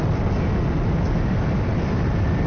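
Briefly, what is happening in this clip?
Loud, steady rush of wind and road noise inside a car at highway speed, with wind buffeting the microphone.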